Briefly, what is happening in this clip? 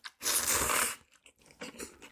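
Close-miked slurping and chewing of cold naengmyeon noodles in broth.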